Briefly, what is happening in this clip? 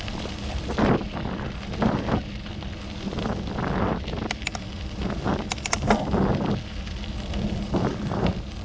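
Wind buffeting the microphone of a handlebar-mounted camera on a moving bicycle, over a steady low rumble from the tyres on the path.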